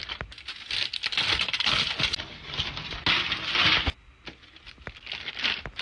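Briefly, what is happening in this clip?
Aluminium foil wrapper of a giant Hershey's chocolate bar being peeled back by hand, crinkling and tearing. A few scattered crinkles come first.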